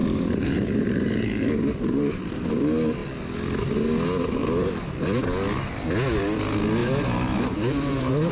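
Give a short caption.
Yamaha 250 motocross bike engine, heard from on the bike, revving up and falling back again and again as the rider accelerates, shifts and brakes around the track, with wind rushing over the microphone.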